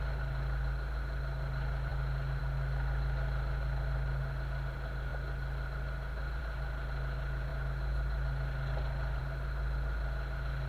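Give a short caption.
The boat's outboard engines idling steadily, a constant low hum.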